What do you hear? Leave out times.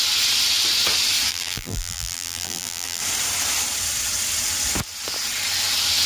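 Diced chicken breast sizzling as it is stir-fried in a non-stick frying pan, with a spatula scraping and tapping against the pan.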